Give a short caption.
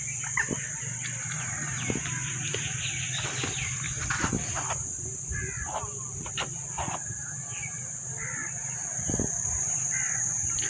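Outdoor ambience.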